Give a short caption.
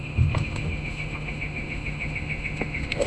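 A wild animal's rapid, evenly pulsed high trill, running steadily and easing slightly lower in pitch, over a faint constant high whine, with a few soft knocks.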